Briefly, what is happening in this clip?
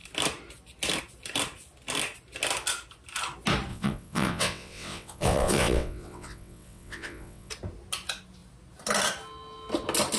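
A small metal can of tomato paste being opened and scraped out into a crock pot: a run of irregular metallic clicks, taps and scrapes.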